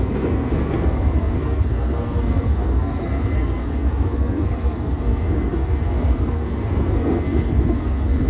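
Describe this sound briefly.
Interior running noise of a JR East E233-8000 series electric commuter train under way: a steady, loud rumble of wheels on rail, with a thin whine from the traction motors that drifts in pitch as the speed changes.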